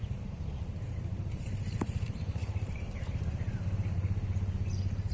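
Outdoor ambience: a steady low rumble with a few faint bird chirps and a single sharp click about one and a half seconds in.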